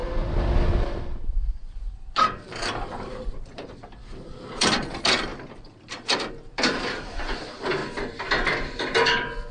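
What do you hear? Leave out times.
A loud, steady, fan-like rushing noise with a faint wavering hum.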